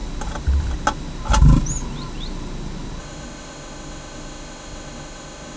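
Sharp clicks and knocks of a great tit moving on the wooden floor of a nest box, the loudest thump about one and a half seconds in. Then come short, very high, thin great tit calls, a couple about two seconds in and another near the end, over a steady electrical hiss.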